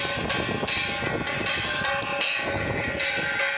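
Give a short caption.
Aarti bells and cymbals rung continuously.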